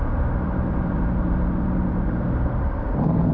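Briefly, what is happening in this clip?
Steady engine and road noise of a vehicle driving along a road, its low hum stepping up and down in pitch several times.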